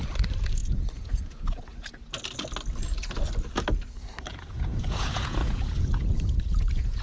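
Low rumble of wind and water around a small aluminum fishing boat, with scattered clicks and knocks from a fishing reel and landing-net handle as a musky is played to the boat and netted.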